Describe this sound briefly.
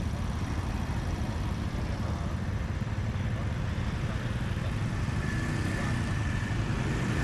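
Motor scooter engines and street traffic around a motorbike taxi idling at an intersection.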